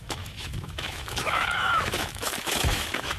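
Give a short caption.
Footsteps crunching and scuffing on a gravel road as people scuffle.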